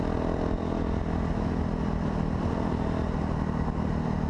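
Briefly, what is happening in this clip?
Honda CRF450 dirt bike's single-cylinder four-stroke engine running under way.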